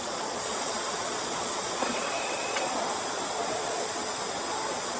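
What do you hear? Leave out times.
Forest insects droning steadily in a high-pitched, unbroken hiss.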